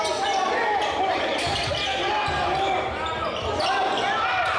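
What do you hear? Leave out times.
Basketball bouncing on a hardwood gym floor, with players' feet thudding, under steady crowd chatter echoing in a large gym.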